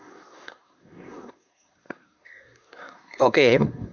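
A few seconds of faint, soft breathy noises with one small click about two seconds in, then a man says a short 'okay' near the end.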